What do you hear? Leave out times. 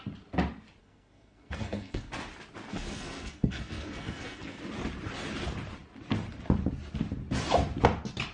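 Cardboard shoe boxes and their paper being handled.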